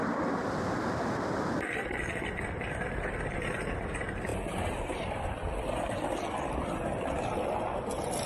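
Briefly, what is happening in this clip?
Distant jet engine noise from the Blue Angels' F/A-18 Hornets flying over the city, a steady rushing sound whose pitch sweeps slowly up and down as they pass. It is framed by city street traffic noise, with a few sharp clicks in the later part.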